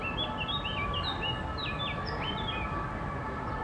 Swimming pools, Birds, Water, car trafic
captation : Zoom h4n
France métropolitaine, France, 2 July